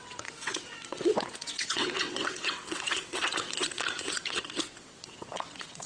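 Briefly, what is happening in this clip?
Close-miked chewing of a soft tortilla taco roll: many short, wet mouth clicks and smacks throughout.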